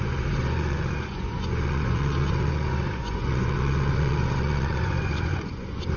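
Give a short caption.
Powertrac tractor's diesel engine revving hard while stuck in mud, the revs dropping briefly a few times and picking back up.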